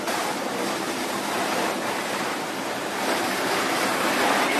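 Steady rushing hiss of water from fire hoses spraying and running, growing louder from about three seconds in.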